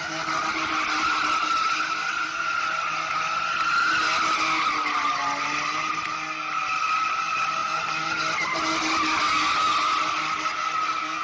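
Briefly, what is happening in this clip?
Car tyres squealing continuously as a convertible spins donuts, the squeal wavering in pitch and dropping away briefly a few times, with the engine running hard underneath.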